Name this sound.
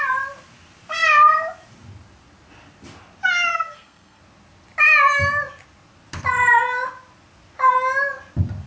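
cat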